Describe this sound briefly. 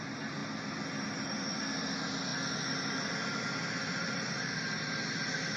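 Motorized LEGO train running past on plastic track.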